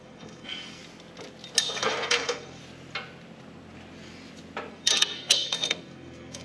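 Hand tools clinking and knocking against metal motorcycle parts while the brake pedal is bolted on, in a few short clusters about one and a half seconds in and again around four and a half seconds in, over a low steady hum.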